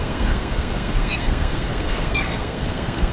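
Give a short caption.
Steady low wind-and-water rumble around a drifting jet ski.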